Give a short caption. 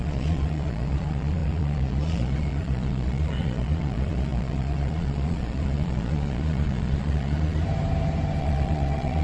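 Steady low mechanical hum with an unchanging pitch.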